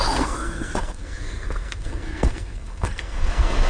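Wind rumbling on the microphone outdoors, with a few sharp clicks of footsteps on rock in the second half.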